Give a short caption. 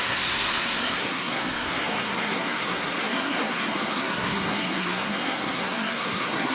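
Falling water of a waterfall splashing onto rocks: a steady, loud rush with an uneven low rumble.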